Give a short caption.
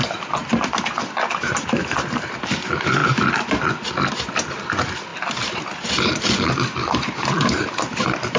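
Saint Bernard eating raw meat from a stainless steel bowl: irregular wet chewing, smacking and slurping, with frequent small clicks of teeth and tongue against the metal bowl.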